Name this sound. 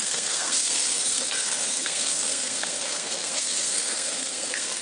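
wok frying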